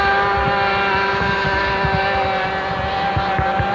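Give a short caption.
Rossi .60 glow engine of a radio-controlled F-18 model with a pusher propeller, buzzing at high revs in flight.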